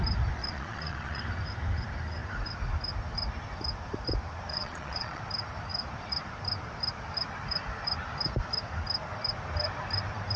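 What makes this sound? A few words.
cricket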